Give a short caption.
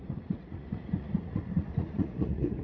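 New York City Subway train arriving and running close past along the platform, its wheels clacking on the rails over a heavy rumble.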